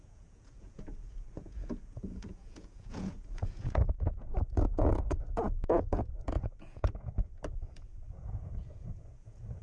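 A dense run of sharp knocks, scrapes and rumbling from about three and a half to seven and a half seconds in, from a garden hose and pipe being handled and moved about beside the tank. A faint steady hiss sits under the quieter parts at the start and near the end.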